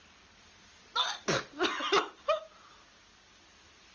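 A woman's loud vocal outburst, not words: about five quick, short bursts of voice packed into a second and a half, one falling in pitch.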